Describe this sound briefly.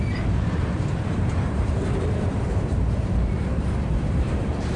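A freight train of empty covered hopper cars rolling past at a grade crossing, with wheels clattering over the rails and crossing.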